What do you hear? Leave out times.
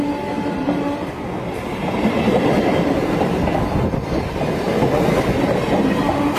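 Passenger train coaches passing at very close range: steady noise of wheels and bogies running on the rails.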